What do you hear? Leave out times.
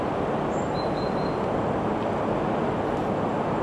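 A steady, even rushing noise with no rise or fall, and a few short, high bird chirps over it.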